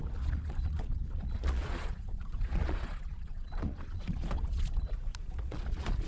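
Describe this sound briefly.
Wind noise on the microphone.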